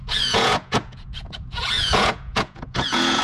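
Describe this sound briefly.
Cordless power driver sinking screws into wooden deck boards.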